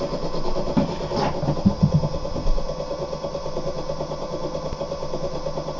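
Small DC motor spinning the launcher's rubber-tyred wheel with a steady whine and hum, as a tennis ball drops through the plastic tube. A few brief knocks and a low thump come between about a half and two and a half seconds in as the ball meets the wheel. The builder's friend judges this small motor and wheel too weak to launch the ball any distance.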